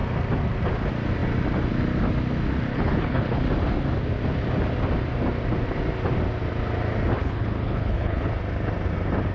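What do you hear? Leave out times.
KTM 690 Enduro's single-cylinder engine running steadily while the bike rides along, mixed with wind and road noise.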